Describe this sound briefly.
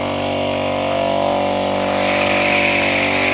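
Petrol brush cutter running steadily at low throttle, too low, as the operator is told, for it to cut with full strength.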